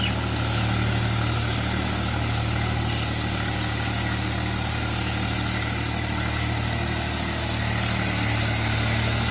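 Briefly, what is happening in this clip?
Swaraj 735 tractor's diesel engine running steadily under load as it pulls an implement through a flooded paddy field, heard from the field edge.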